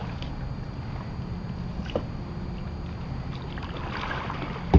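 Kayak paddling on calm water: the paddle blade swishing and dripping, with a few light clicks and one sharp knock about four and a half seconds in.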